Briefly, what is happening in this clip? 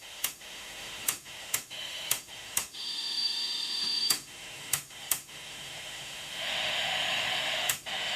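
President Grant II CB radio receiving on upper sideband: steady static from its speaker, with a short click at each step as the channel knob is turned through the channels.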